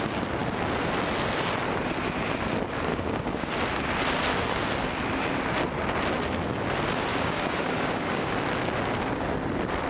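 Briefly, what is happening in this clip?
Armattan FPV Rev2 Tilt quadcopter's Tiger MT2216 brushless motors and 9x5 propellers whining in flight, heard from the camera on board.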